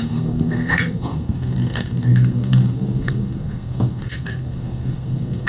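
A plastic spool of braided fishing line being handled and fitted onto the arm of a line-spooling stand: a few sharp clicks and knocks, the loudest about four seconds in.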